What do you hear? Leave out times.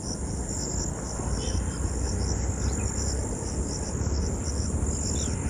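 Steady, high-pitched chorus of insects chirring in a fast, even pulse.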